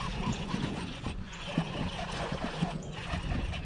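Shimano SLX baitcasting reel being cranked to reel in a hooked bass, a steady low run of the gears with small scattered ticks.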